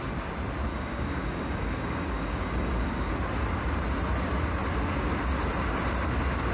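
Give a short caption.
A JNR Class DD51 twin-engine diesel-hydraulic locomotive runs past at low speed, its engines making a steady deep drone that grows louder as it comes near, hauling a rake of empty rail-carrying flat wagons.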